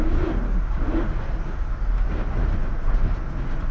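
Strong storm wind gusting and buffeting the microphone in a deep, steady rumble, with rain hissing behind it.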